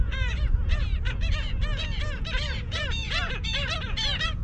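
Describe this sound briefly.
A flock of birds calling.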